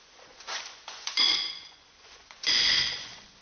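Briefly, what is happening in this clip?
Metal tools clanking on a Jeep's steering knuckle as a half-inch breaker bar and 12-point socket are worked on the front unit bearing's bolts.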